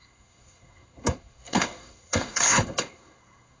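Lee Auto Turret reloading press being worked by hand: two short clacks, then a longer, louder stroke about two and a half seconds in as the brass case is run into the carbide sizing die, which resizes it and punches out the spent primer.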